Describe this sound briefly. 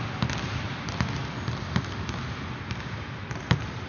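A basketball dribbled on a hardwood court.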